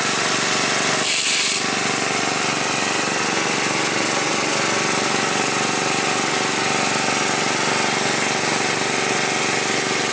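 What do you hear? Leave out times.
Small petrol-engine water pump running steadily under load, pulling ditch water through a suction hose and strainer.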